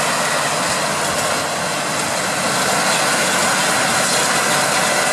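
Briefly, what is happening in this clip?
Deutz-Fahr 6155 tractor working a field, its engine running steadily under load while it drives a power harrow through the soil.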